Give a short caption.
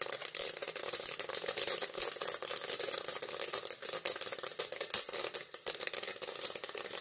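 Popcorn machine kettle full of corn popping and crackling.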